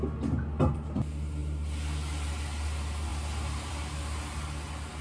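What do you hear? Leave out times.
Water ladled onto the hot stones of a sauna heater, hissing as it flashes to steam.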